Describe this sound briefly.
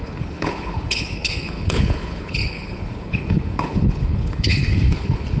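Tennis rally on a hard court.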